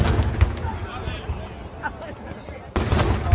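Fireworks going off in a display: two loud blasts about three seconds apart, each followed by a low rumble that dies away over about a second, with crowd voices in between.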